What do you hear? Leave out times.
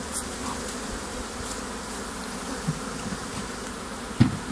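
Honeybee colony buzzing steadily over an open hive.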